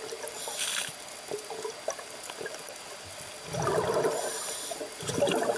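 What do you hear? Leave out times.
Scuba diver breathing through a regulator underwater.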